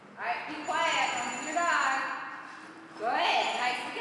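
A person talking indistinctly, in stretches with a short pause about three seconds in, echoing in a large hall.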